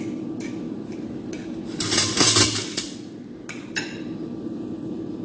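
Metal spoon clinking and scraping against a ceramic bowl as a potato roll is turned in beaten egg: a few single clinks, then a quick run of clinks about two seconds in, the loudest part, and two more a little later.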